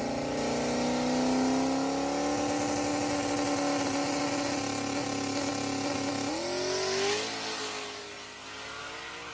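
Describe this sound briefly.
Turbocharged 4.6-litre two-valve V8 of a New Edge Mustang GT launching on a drag pass: revs rise sharply off the line and hold high.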